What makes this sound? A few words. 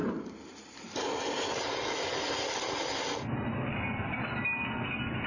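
firework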